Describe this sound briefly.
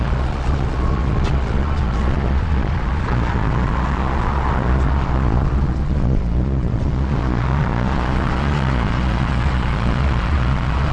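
Road traffic noise: a steady low rumble.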